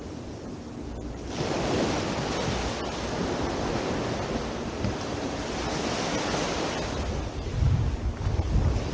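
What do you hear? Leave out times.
Small waves breaking and washing up a sandy beach.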